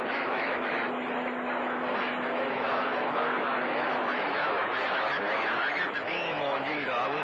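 A CB radio on channel 28 receiving a skip signal through its speaker: a loud, steady wash of static with voices buried in it, too garbled to make out. A steady low tone runs under the noise and stops a little past halfway.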